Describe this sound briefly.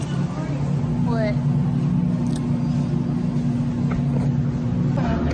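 Steady low machine hum that runs unbroken.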